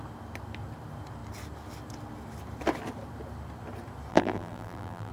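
A toddler's blue plastic wheeled toy knocking against stone patio pavers, two sharp knocks about three and four and a half seconds in, the second louder, over a steady low rumble.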